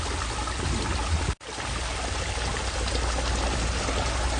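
Small irrigation stream flowing and trickling: a steady rush of water. The sound cuts out for an instant about one and a half seconds in.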